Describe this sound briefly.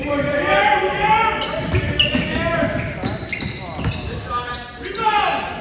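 Basketball bouncing on a hardwood gym floor during a game, with players and spectators calling out, echoing in a large gymnasium.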